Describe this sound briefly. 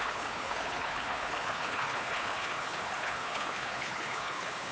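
Steady rain falling, with many small drops pattering close by; it eases a little as it goes on.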